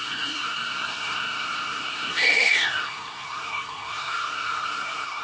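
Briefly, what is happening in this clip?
Small quadcopter's EMAX ECO II 2004 3000KV brushless motors and 3-inch props whining steadily in a hover.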